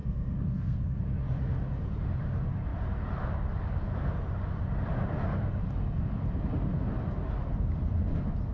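Steady low rumble and rushing of an ICE 1 high-speed train running at speed, heard inside the passenger car. The rushing swells louder in the middle as a freight train passes on the adjacent track.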